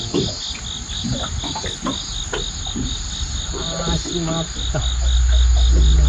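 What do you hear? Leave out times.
A steady chorus of insects, high and rapidly pulsing.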